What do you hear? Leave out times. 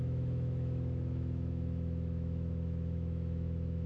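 Cabin drone of a Beechcraft Baron B55's twin piston engines and propellers in flight, a steady low hum made of several even tones under an airy hiss.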